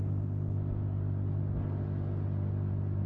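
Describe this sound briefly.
Mercury 25 hp two-stroke outboard motor running under way, pushing an aluminium jon boat.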